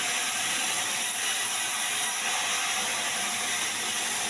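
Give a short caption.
Sawmill vertical band saw running and cutting lengthwise through a sengon log, a steady loud hiss with no let-up. A few short knocks come through.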